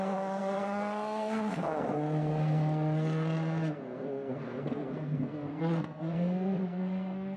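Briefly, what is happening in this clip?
Rally car engines held at high revs through a bend, the pitch dipping and climbing again with throttle lifts and gear changes.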